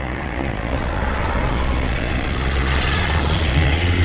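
Road traffic: a motor vehicle's engine and tyres, growing steadily louder as it draws near.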